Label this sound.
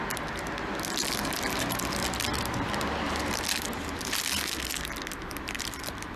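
plastic bag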